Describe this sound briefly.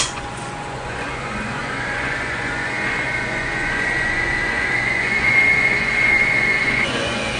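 Stand mixer running, its balloon whisk beating waffle batter in a stainless steel bowl.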